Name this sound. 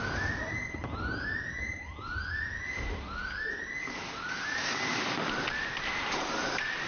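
alarm siren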